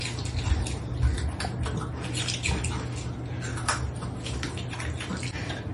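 Small terrier biting and chewing a red bell pepper: faint, irregular wet crunching and clicking from its mouth, over a steady low hum.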